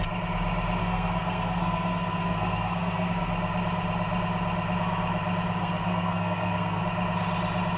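Radio-controlled scale model trucks' sound units playing a steady diesel truck engine idle, an even hum. Two sharp clicks come right at the start, and a hiss comes in near the end.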